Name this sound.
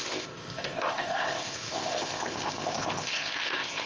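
deep frying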